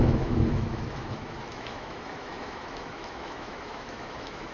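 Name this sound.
thunderstorm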